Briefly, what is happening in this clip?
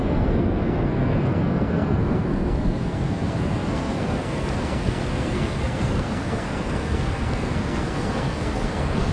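Deep, steady rushing roar of a waterfall.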